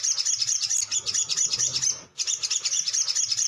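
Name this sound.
sunbird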